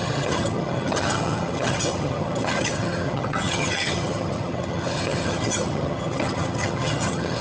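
Chef's knife slicing raw chicken breast into strips on a wooden cutting board: the blade knocks on the board irregularly, about once or twice a second, over a low steady hum.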